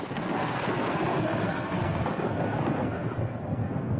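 Loud, continuous thunder rumbling with storm noise.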